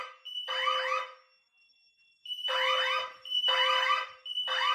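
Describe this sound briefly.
Security system fire alarm sounding through its wall keypads in the three-pulse temporal pattern.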